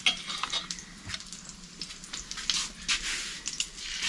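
Hot fat in a frying pan crackling and popping in short scattered snaps, swelling into a steadier sizzle near the end as the pan is ready for frying battered squash blossoms.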